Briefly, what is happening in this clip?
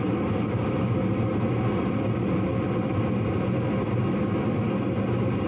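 Gas furnace firing, with a steady low rumble of burners and fan.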